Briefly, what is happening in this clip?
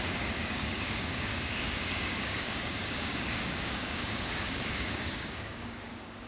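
N700A Shinkansen bullet train passing through the station at speed.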